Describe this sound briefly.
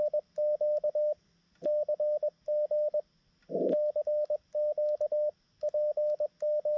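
Xiegu G90 transceiver's CW sidetone: a single mid-pitched beep keyed on and off in hand-sent Morse code as a CQ is called.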